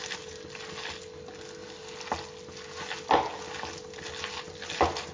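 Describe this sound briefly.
A hand squishing and kneading a wet mix of grated vegetables and flour in a plastic bowl: a steady soft crackle and squelch.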